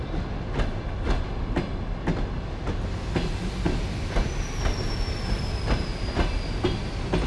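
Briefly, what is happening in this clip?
Russian Railways passenger train rolling past along the platform, its wheels clicking and clacking over the rail joints.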